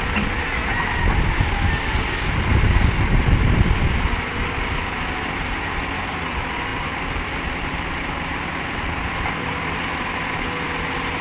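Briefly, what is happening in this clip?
Tata Hitachi 200 excavator's diesel engine running steadily as the machine levers itself onto a lowbed trailer.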